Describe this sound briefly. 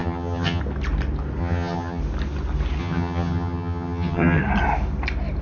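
Close-up eating sounds of pork curry and rice eaten by hand: scattered mouth clicks and chewing over a steady low hum.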